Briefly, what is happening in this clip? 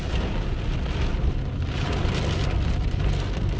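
Heavy rain pouring down and drumming steadily on surfaces.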